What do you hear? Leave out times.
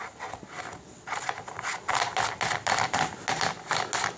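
Hand working a screwed part at the muzzle end of a Reximex Throne Gen2 air rifle's barrel shroud.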